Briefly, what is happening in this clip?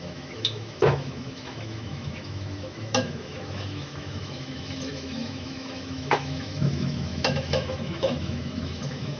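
Hot oil bubbling in a pot of frying food, with scattered sharp clinks of metal tongs and a slotted spoon knocking against the aluminium pot.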